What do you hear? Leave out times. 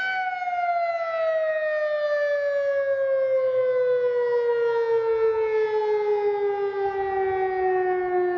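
Federal Signal 2001-130 electromechanical outdoor warning siren sounding its steady alert tone, very loud.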